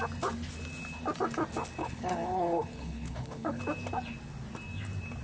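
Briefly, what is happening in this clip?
Chickens clucking in short clusters while they feed.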